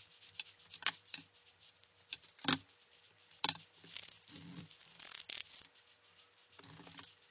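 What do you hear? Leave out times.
Small wooden bow-tie keys being handled and cleaned up by hand on a wooden panel: scattered clicks and taps as the pieces are picked at and set down, with a few short bursts of scraping.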